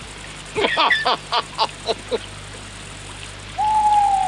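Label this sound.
laughter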